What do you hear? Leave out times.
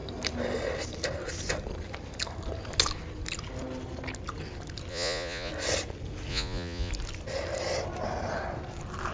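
Close-miked chewing and mouth sounds of a person eating rice and curry by hand: a steady stream of short wet clicks and smacks, with fingers now and then mixing food on a steel plate.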